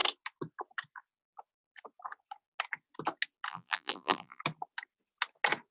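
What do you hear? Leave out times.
Typing on a computer keyboard, heard over a video call.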